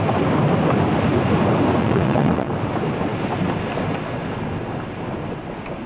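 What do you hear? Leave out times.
Snow avalanche rushing down a slope.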